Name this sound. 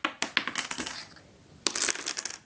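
dominoes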